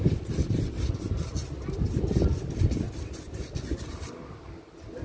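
Fine sandpaper rubbed in quick back-and-forth strokes on a brake caliper guide pin, scouring off old grease and dirt. The strokes stop briefly about four seconds in, then start again near the end.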